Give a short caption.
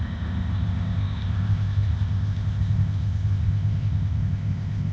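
Canadian Pacific freight train passing: the diesel locomotives' engines build to a loud, steady low drone as they come by, which carries on as the freight cars roll past.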